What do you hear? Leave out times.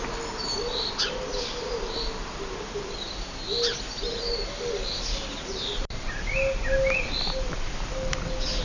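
Outdoor birdsong: small birds chirping here and there, over a low call repeated in short phrases.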